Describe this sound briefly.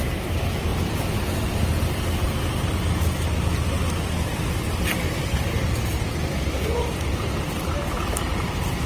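Urban street ambience.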